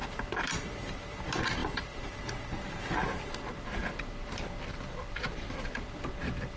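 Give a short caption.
Light, irregular knocks and clicks of a wooden doll high chair's tray arms being handled and worked onto the chair's wooden sides.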